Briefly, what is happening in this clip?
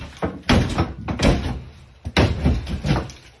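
A steel plaster hook chopping into a sheetrock wall: about ten sharp blows in a steady rhythm, each one cutting and breaking the gypsum board.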